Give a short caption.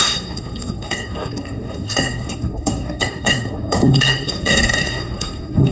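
Spoons and cutlery clicking and clinking against dishes and bowls while eating.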